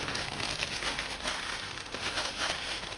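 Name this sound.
paper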